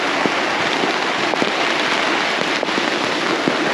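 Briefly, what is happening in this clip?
Steady rain falling, with scattered sharp ticks of drops striking a surface close by.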